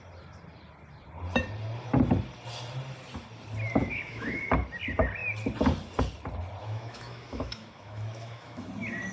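A hand squeezing and kneading soft, sticky dough in a glass bowl: a run of irregular squelches and knocks, the loudest about two seconds in.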